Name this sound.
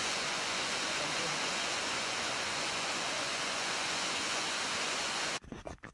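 waterfall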